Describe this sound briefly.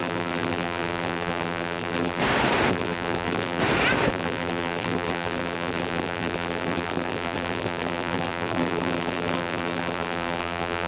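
Heavy rain falling steadily on a paved lane and on stall awnings and tarps, a dense, even hiss with a few sharper drip ticks.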